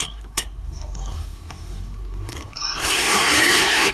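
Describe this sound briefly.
A screw being driven through a copper pipe saddle clip into a timber fence post with a screwdriver. A low steady hum and two sharp clicks come first.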